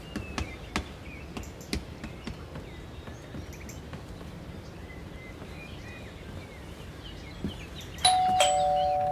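Two-tone ding-dong doorbell chime: a higher note and then a lower one, both ringing on and slowly fading over a few seconds. Before it there is a quiet stretch of room tone with faint bird chirps, and a couple of sharp clicks of the door latch come while the chime rings.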